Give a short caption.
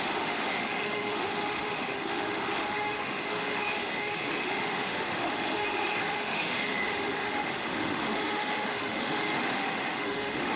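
Freight train cars rolling past steadily, their wheels clicking over rail joints with a faint steady squeal of the wheels on the rails.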